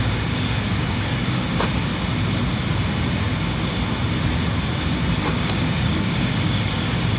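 Outdoor ambience: a steady low rumble with an insect chirping in an even, high-pitched pulse, and a few faint clicks.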